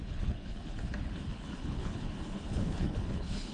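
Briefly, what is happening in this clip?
Wind buffeting the microphone over a steady low rumble of travel, with scattered light knocks and rattles.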